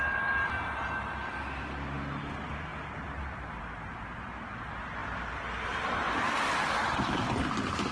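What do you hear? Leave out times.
Grade crossing warning bell ringing in rapid, evenly repeated dings over the rumble of a passing light rail train.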